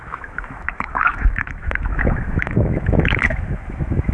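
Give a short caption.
Seawater sloshing and splashing around an action camera held at the surface.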